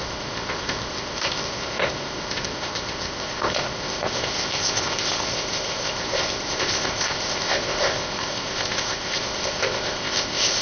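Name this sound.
engine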